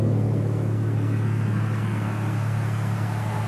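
A steady low drone: one deep sustained note, slowly fading.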